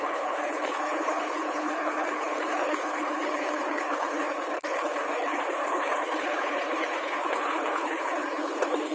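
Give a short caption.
JCB 3DX backhoe loader's diesel engine running steadily while the backhoe arm digs and swings a loaded bucket.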